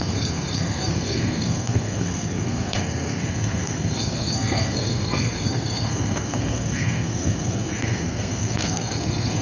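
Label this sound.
parakeet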